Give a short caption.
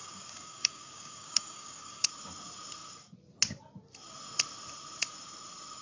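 Gas brazing torch hissing steadily as it heats the freezer compressor's copper pipe joints to unsolder them.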